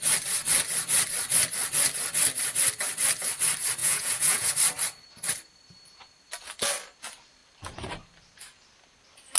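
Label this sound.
hand saw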